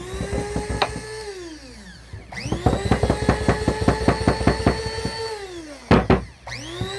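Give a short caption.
Electric blade coffee grinder pulsed in about five bursts. The motor's whine rises as it spins up and falls away as it stops, with coffee rattling around the blade.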